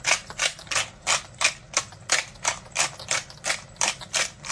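Pepper mill grinding coarse black pepper: an even run of short clicks, about three a second.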